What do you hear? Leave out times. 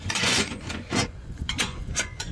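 Thin metal plates of a Skotti flat-pack portable grill clinking and clattering as they are slotted together by hand, a run of sharp taps, some with a short metallic ring.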